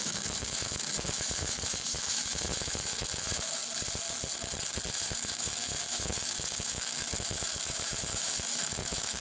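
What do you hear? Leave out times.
MAG welding arc running on a carbon steel butt weld: a steady, continuous crackle with no breaks.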